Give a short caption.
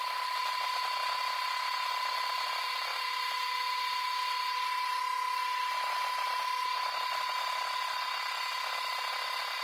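Stick-welding arc on carbon steel pipe, burning continuously with a dense crackle and hiss, under a steady high whine.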